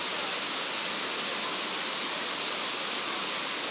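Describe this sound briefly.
Water pouring steadily over a tiered stone cascade into a shallow pool, a continuous rush and splash.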